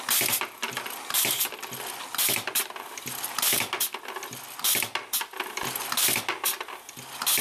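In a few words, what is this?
corking machine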